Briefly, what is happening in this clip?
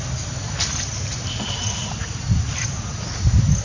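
Steady high-pitched insect drone.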